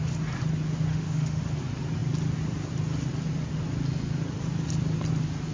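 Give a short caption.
Steady low mechanical hum, with a few faint ticks over it.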